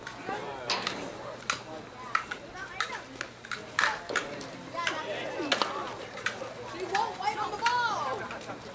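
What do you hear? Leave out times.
Indistinct voices of softball players and spectators calling out and chattering across the field, with scattered sharp clicks and knocks throughout.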